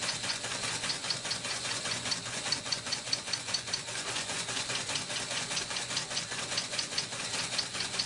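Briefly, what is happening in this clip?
Teletype ASR33 teleprinter printing a received file: a fast, even mechanical clatter of the print mechanism typing character after character, with its motor running underneath.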